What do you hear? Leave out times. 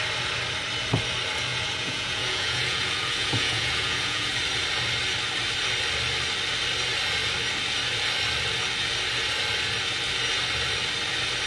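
Pampered Chef Twist & Chop electric chopper's motor running steadily, its blade whipping heavy cream into whipped cream.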